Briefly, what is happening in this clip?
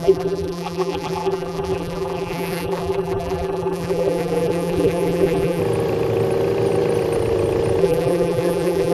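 Electric motors and gearboxes of several scale RC crawler trucks whining steadily as they crawl slowly over rocky dirt.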